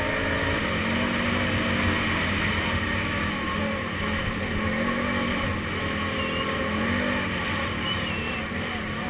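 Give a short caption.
Can-Am Renegade 800 XXC ATV's V-twin engine under way off-road, its revs rising and falling over and over as the throttle is worked.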